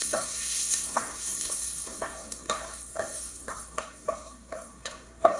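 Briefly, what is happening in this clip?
Sautéed onions scraped out of a pan into a steel bowl with a wooden spatula.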